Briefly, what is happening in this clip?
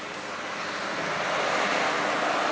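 A custom full-extension sliding tray, carrying an aluminium drawer unit, rolling out of a pickup truck bed on its slides.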